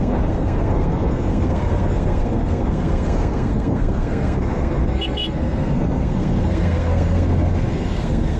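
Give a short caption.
Wind and road noise from a moving motorcycle in highway traffic.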